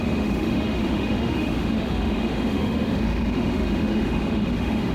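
Seoul Subway Line 8 electric train standing at the platform with its doors open: a steady hum and low rumble with several steady high whining tones. A higher hiss comes in right at the end.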